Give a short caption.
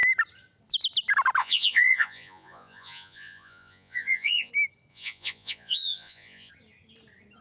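White-rumped shama (murai batu) singing in full voice.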